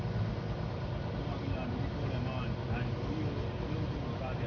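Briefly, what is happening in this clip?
Steady vehicle engine running, heard from inside the cab while driving through floodwater, with faint indistinct voices.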